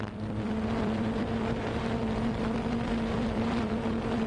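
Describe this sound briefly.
Multicopter drone's motors and propellers humming steadily, picked up close by its onboard camera, with wind rushing over the microphone.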